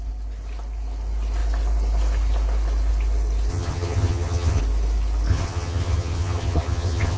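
Pieces of soaked salt cod bubbling and lightly crackling in a pan of olive oil over low heat, growing louder about a second in, as the fish poaches and its gelatin starts clouding the oil into pil-pil sauce. A steady low hum runs underneath.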